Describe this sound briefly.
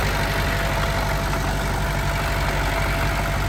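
Heavy diesel engine of earthmoving machinery running steadily, with a low, even hum.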